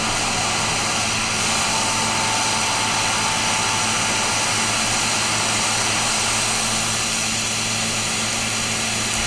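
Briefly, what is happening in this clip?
Hot air rework station set to 400 degrees blowing a steady hiss of hot air onto a circuit board to melt the solder under a chip.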